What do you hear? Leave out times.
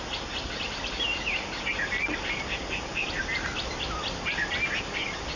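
Wild birds chirping and calling, many short high notes overlapping, over a faint steady hiss.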